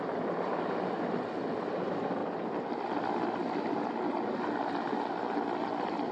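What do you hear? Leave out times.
Mil Mi-8 helicopter heard from on board: its twin turboshaft engines and rotor make a steady, loud drone with faint high whining tones running through it.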